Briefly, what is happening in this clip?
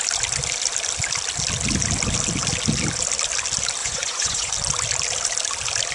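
Small spring-fed stream trickling and spilling over rocks and moss, a steady water sound, with occasional low rumbles.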